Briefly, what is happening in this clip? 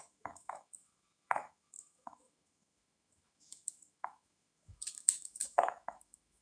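Hands picking pomegranate arils from the peel into a plastic container: scattered small clicks and crackles.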